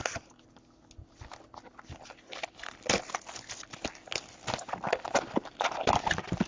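Plastic shrink wrap on a sealed trading-card box being slit with a pocket knife and torn off: crinkling and crackling, busier and louder from about two and a half seconds in.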